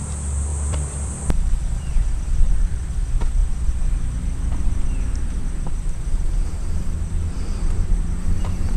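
Steady high insect trill, crickets or cicadas, in the woods. About a second in, a louder low rumbling sets in and covers much of it, with a few scattered knocks from climbing a metal ladder into a rope net.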